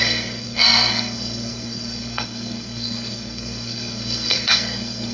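Plush toys being handled on a wooden floor: faint rustling near the start and about a second in, then a small tap and, near the end, a sharper tap that is the loudest sound, over a steady low hum.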